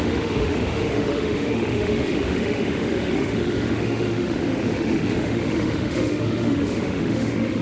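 New York City subway L train running, heard from inside the car: a steady low rumble of wheels on the track and the car's motors, with one short knock near the end.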